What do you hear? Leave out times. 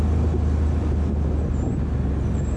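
ATV engine running steadily under way, with wind and road noise, heard from the machine's own mounted camera.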